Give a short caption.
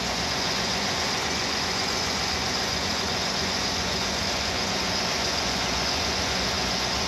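MAN marine diesel engine running steadily at about 900 rpm, loud and unbroken, with a constant low hum under dense mechanical noise.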